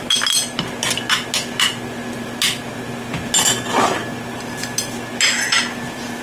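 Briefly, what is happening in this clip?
A cooking utensil clinking and scraping against a nonstick frying pan in quick clusters of taps as chopped onion is tipped into the oil and stirred.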